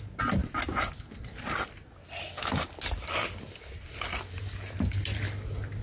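Irregular crunches and sharp clicks, several spread out with quiet gaps between them.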